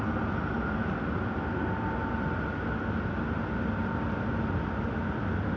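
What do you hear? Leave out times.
Light-rail train running along the track, heard from inside the front car.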